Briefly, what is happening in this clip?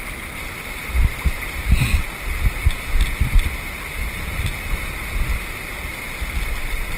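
Shallow river riffle running steadily over gravel, with scattered low rumbles on the microphone.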